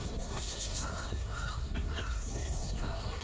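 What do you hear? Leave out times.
A knife peeling a raw potato by hand, giving short scraping clicks now and then, with birds calling in the background.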